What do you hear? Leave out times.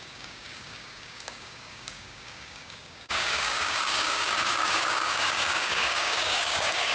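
HO scale model trains running on the track.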